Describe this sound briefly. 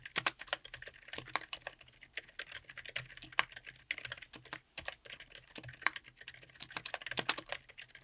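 Fast typing on a mechanical keyboard with Akko Penguin silent tactile switches, MT3-profile PBT keycaps, an FR4 plate and a Tofu60 aluminium case, a dense run of keystrokes.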